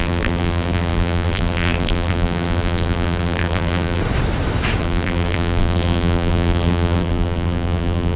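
Rainforest ambience on a trail camera's microphone: a steady high insect drone over hiss, with a few short chirps in the first half. A brief knock comes about five and a half seconds in, after which the background hiss changes character.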